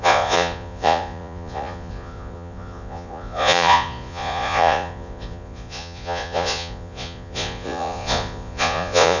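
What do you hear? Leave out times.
Fried bacon rashers and sausages being laid by hand on a ceramic plate: irregular light taps and short scrapes of food and fingers against the plate.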